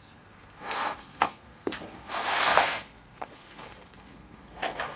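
Handling of a sand-casting moulding flask and tools: a short scrape about a second in, a couple of sharp clicks, a longer scrape around the middle, and another short scrape with a click near the end.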